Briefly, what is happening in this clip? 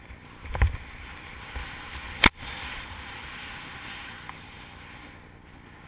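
Skis sliding through fresh powder snow.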